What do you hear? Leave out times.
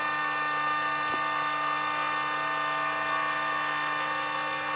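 Outrigger boat's engine running steadily under way, a constant many-toned drone.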